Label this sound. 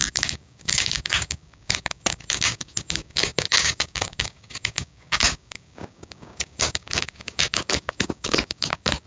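plastic packaging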